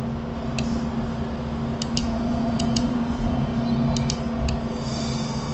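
Computer mouse clicks: about eight short sharp clicks, several coming in quick pairs, over a steady low hum.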